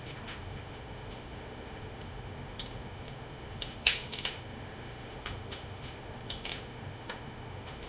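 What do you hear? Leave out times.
Snow crab legs being cracked and cut open with crab shears and by hand, close to the microphone.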